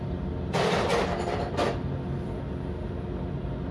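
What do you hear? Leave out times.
About five metallic knocks and clatters of hand tools.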